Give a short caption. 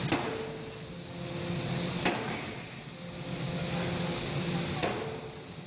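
A 2-ton hydraulic open-die forging hammer upsetting a workpiece.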